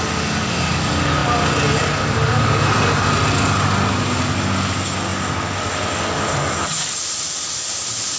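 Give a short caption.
Air hissing steadily out of a truck tyre's valve as the tyre is deflated before its bead is broken.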